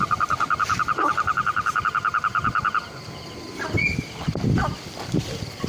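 Electrofishing shocker giving a pulsed, high-pitched buzz, about a dozen pulses a second at one steady pitch. It cuts off suddenly about three seconds in and starts again near the end, with the shocker pole knocking and splashing in the water underneath.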